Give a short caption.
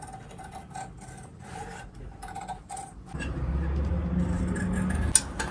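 Large shears cutting through soft leather.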